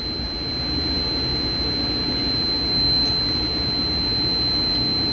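Continuity tester beeping a steady, high single tone across a relay's common and normally closed contacts, a sign that those contacts are still touching. A faint click comes about three seconds in.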